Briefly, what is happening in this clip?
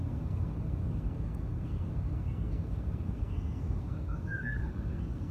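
Outdoor background: a steady low rumble.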